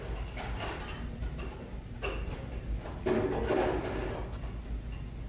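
A person eating with chopsticks from a small bowl: short bursts of chewing and slurping mouthfuls, the loudest about three seconds in.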